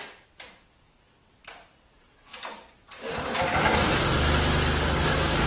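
Small engine of a Bluebird lawn aerator being started: a few short sharp noises, then about three seconds in it catches and runs steadily and loudly.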